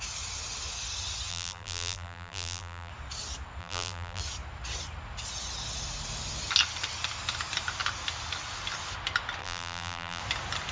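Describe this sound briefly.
Aerosol can of truck bed liner paint hissing as it is sprayed in bursts.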